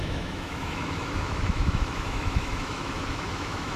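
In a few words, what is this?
wind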